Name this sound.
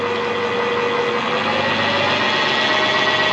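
milling machine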